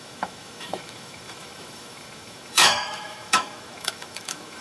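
Wire guards of a 12-inch table fan clicking and tapping as the front guard is worked onto the back guard's rim by hand, with one loud snap and a brief ring about three seconds in.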